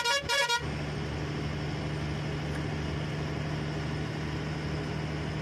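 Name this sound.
truck horn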